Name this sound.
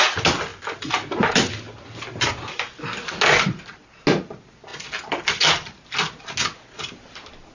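dog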